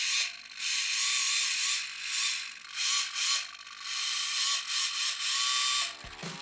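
Small electric motor in a miniature RC scale V8 engine model, its gears and moving parts whirring in several bursts of a few seconds each, switched on and off from the transmitter.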